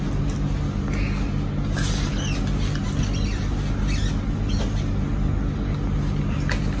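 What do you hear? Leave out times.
Light handling sounds of over-ear headphones and their cable being turned over.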